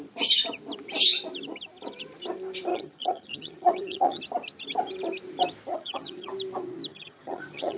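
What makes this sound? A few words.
chicken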